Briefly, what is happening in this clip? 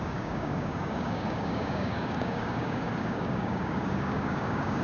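Steady hum of distant road traffic, with no distinct events.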